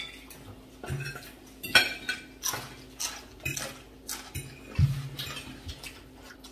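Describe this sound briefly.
Spoons and forks clinking and scraping against plates and bowls as several people eat at a table, in scattered separate clinks with a few sharper ones.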